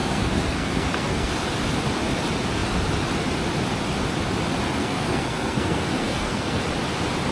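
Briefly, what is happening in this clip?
Fast river water rushing steadily at a dam, an even, unbroken rush.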